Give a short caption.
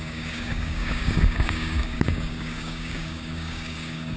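Small combustion outboard motor on a motorized fishing kayak, running at a steady speed, with water splashing and rushing against the hull.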